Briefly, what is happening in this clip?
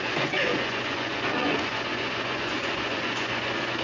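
Steady hiss of background noise.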